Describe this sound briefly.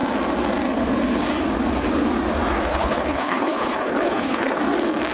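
Single F135 turbofan of an F-35 Lightning II at high thrust as the jet rolls down the runway and lifts off.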